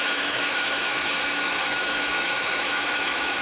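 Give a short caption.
Handheld embossing heat gun blowing steadily, a fan-driven rush of hot air with a constant hum and a higher whine, melting clear embossing powder.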